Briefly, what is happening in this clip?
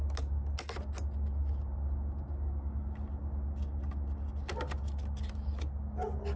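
Scattered sharp plastic clicks and light rattles of hands seating a fuse tap and its wire in a Jeep Wrangler JK's fuse box, over a steady low hum.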